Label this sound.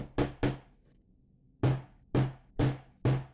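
hammer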